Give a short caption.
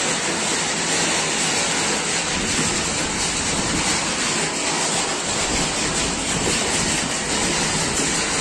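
Hail and heavy rain pelting a tiled balcony floor and wall in a dense, loud, steady clatter.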